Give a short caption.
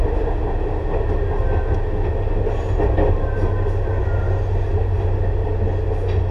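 Tobu 6050 series resistor-controlled electric train running, heard on board motor car MoHa 6169 with its TM-63 traction motors. A steady low rumble of wheels and under-floor equipment, with scattered light clicks.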